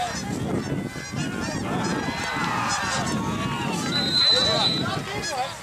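A flock of geese honking overhead, many short calls overlapping one another.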